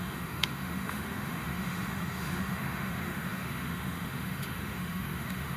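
Pilatus PC-24's twin Williams FJ44 turbofan engines running steadily at taxi power as the jet rolls along the taxiway.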